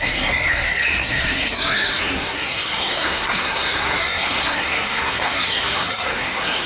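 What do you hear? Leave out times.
Shallow gravel-bedded woodland stream trickling, loud and close.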